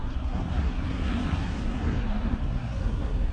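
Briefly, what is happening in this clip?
Steady low rumble of wind and ride noise from riding an e-scooter along a paved promenade, with road traffic passing alongside.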